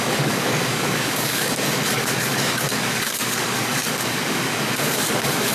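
Scissors snipping through folded silver paper, a few faint separate cuts, over a steady hiss of heavy rain outside.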